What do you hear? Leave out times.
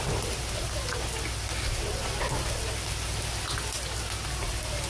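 Silicone pastry brush glazing dough with beaten egg yolk and clicking against a small ceramic bowl: scattered faint ticks and taps.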